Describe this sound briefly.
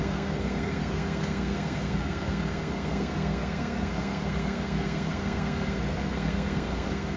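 Cabin noise inside a 2019 Nova Bus LFS city bus under way: a steady running hum with several steady tones.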